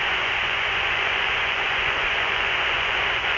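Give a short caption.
Steady, even static hiss on a narrow radio-type audio channel, with no voice transmitting.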